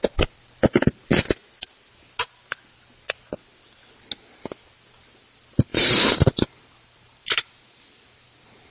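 Mostly quiet, with faint scattered clicks and taps and one short noisy rush about six seconds in, from a small papillon dog nosing and pawing at a laptop close to the phone.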